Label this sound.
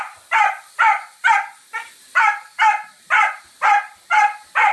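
dog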